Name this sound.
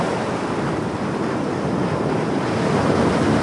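ocean waves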